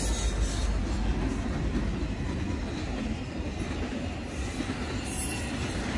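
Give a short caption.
Norfolk Southern freight train passing at close range.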